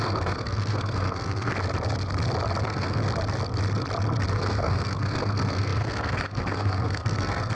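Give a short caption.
Steady rushing and rumbling noise from a bike-mounted camera riding over a rough concrete road: wind on the microphone and the road and tyres, with a constant low hum underneath.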